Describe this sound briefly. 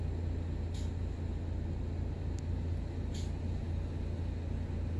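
Diesel engine of heavy equipment running steadily close by, a deep even rumble with a fast low pulse and no revving. A few short sharp clicks or clanks sound over it.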